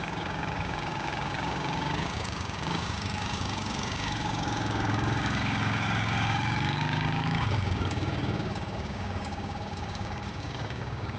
TaoMi River, Puli Township - Next to the river
Bird calls, sound of water streams
Zoom H2n MS+XY